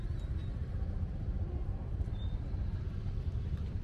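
Steady low rumble of slow road traffic close by: car and motorbike engines idling and creeping past.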